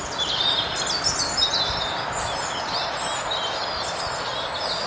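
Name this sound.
songbird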